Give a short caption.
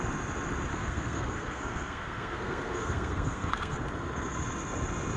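Dualtron electric scooter riding fast: wind buffeting the microphone and tyre noise.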